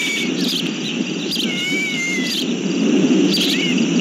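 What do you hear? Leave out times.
Outdoor ambience: insects chirping in a steady, even rhythm over a low rushing noise, with scattered high bird calls.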